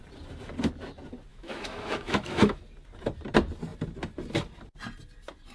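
Hard plastic air ducts being worked into place under a Volvo 850's dashboard: scattered knocks and clicks of plastic against plastic and metal, with a stretch of rubbing and scraping about one and a half seconds in.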